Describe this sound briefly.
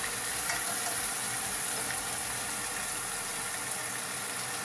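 Beef slices sizzling in a hot nonstick wok: a steady hiss.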